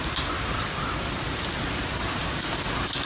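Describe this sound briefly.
A small child's fingers crinkling and picking at a plastic chocolate wrapper: faint, scattered crackles.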